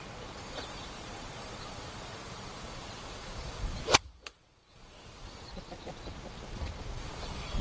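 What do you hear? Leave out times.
A golf wedge striking a ball on a full swing.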